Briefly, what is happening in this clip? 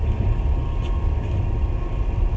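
Passenger train carriage running along the track, heard from inside: a steady low rumble with a faint steady whine above it.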